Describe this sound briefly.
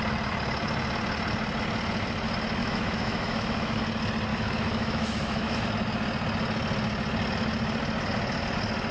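Mercedes-Benz MBE900 6.4-litre inline-six diesel engine of a Freightliner M2 truck idling steadily.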